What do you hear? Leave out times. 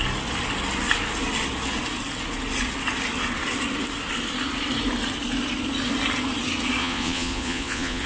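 Several small ground-level fountain jets splashing steadily, their water falling back onto wet paving stones.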